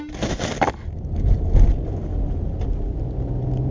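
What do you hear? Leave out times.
An unclipped GoPro camera sliding and tumbling off a car's dashboard.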